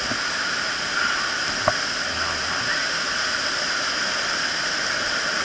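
Whitewater of a small river rapid rushing steadily, with a single light knock about one and a half seconds in.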